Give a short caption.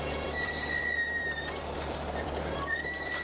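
Barbed wire dispenser running, with a steady low machine hum and noise, while the wire passing over its metal rollers gives a high, thin squeal on and off.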